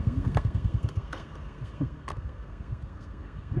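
A low, fast-pulsing engine rumble, like a small motor vehicle running nearby, fading away over the first two seconds. A few sharp clicks sound over it.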